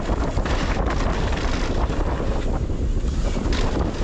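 Wind rushing over the microphone of a mountain bike descending a rain-soaked, muddy dirt trail, with tyre noise and occasional knocks from the bike over bumps.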